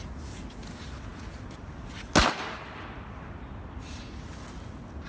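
Large white polyethylene (PE) tray dropped flat onto brick paving: one loud, sharp slap about two and a half seconds in with a short ringing tail, then a few light knocks near the end as the tray is handled again.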